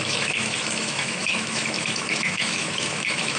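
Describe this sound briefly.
Gram-flour-coated fish pieces deep-frying in hot oil in a kadai: a steady sizzle full of small crackles.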